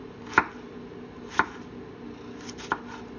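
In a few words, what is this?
knife chopping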